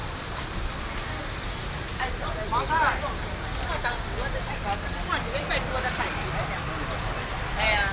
Beitou, Taipei - Traditional Market
walking in the Traditional Market, Sony PCM D50 + Soundman OKM II